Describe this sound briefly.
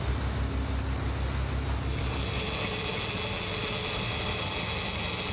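Boat engine running steadily under a wash of rushing noise.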